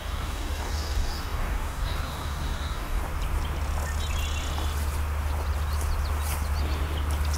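Steady, faint rushing of the Elvo torrent, with a few short, high bird calls and a faint footstep or two on the trail.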